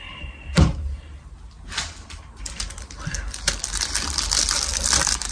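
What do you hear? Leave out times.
Crinkly plastic wrapper of a collectible packet being handled and torn open by hand.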